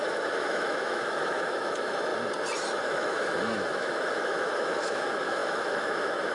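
Liquid-fuel camp stove, an MSR Dragonfly, burning at full flame under a frying pan: a loud, steady rushing noise that does not change.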